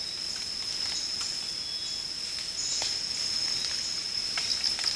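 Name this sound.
insect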